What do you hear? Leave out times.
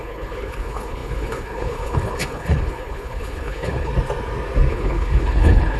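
A Suzuki Multicab's 660 cc three-cylinder engine pulling the small automatic truck along at low speed, heard from inside the cab as a steady low rumble with tyre noise.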